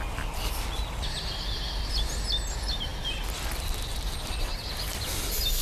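Small birds chirping over a steady low outdoor rumble, with a rough scraping near the end as a knife blade scores the bark of a freshly felled tree.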